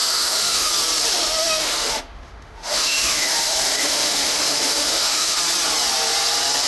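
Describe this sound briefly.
Greenworks 82CS34 82-volt cordless chainsaw cutting through a red oak log, its electric motor's pitch sagging and recovering as the chain is leaned into the wood.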